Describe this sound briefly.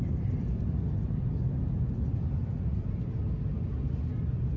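Steady, loud low rumble inside the cabin of an Airbus A330 with Rolls-Royce Trent 700 engines.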